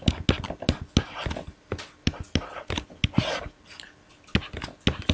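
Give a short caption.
Stylus writing on a pen tablet.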